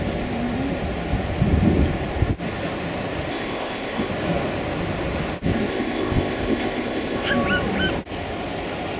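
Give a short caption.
Outdoor beach ambience of wind, surf and indistinct crowd chatter.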